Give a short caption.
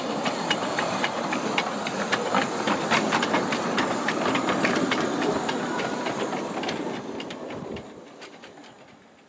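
A 15-inch-gauge steam locomotive hissing loudly as it moves off, with a quick, irregular clicking over the hiss.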